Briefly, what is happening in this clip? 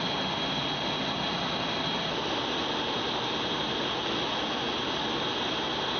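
Helicopter turbine and rotor noise heard from inside the cabin.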